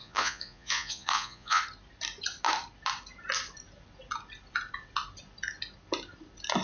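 Uncooked raw rice grains crunched between the teeth close to the microphone: an irregular run of sharp, crackly crunches, several a second.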